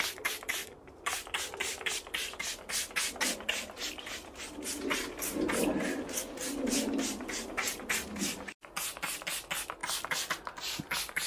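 Hand trigger spray bottle misting plants with water: rapid repeated squeezes, each a short hiss, about four a second.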